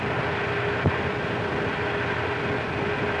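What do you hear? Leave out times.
Optical soundtrack noise from a vintage 16mm film print.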